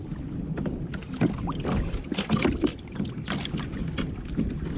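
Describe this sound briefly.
Water lapping against a fishing kayak's hull, with irregular knocks and clicks of gear on the boat.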